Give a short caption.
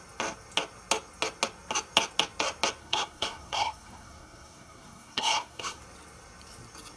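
Spatula scraping and tapping on a hard countertop while mixing a small pile of alginate powder with water.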